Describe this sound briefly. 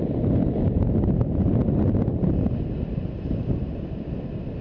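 Airflow of paraglider flight buffeting the pilot's camera microphone.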